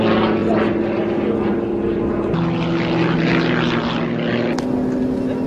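Single-engine aerobatic propeller plane's engine and propeller droning steadily in flight. Its pitch jumps abruptly twice, with a short click about four and a half seconds in.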